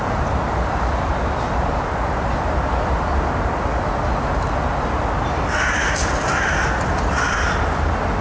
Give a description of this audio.
territory of Lithuania cinema studio. decoration castle was built for some movie. now it's like some half abandoned territory, warehouse.